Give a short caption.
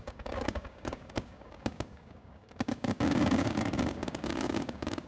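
Starmine fireworks barrage: rapid, irregular bangs and crackling from shells and fountains, thickening into dense continuous crackle in several stretches.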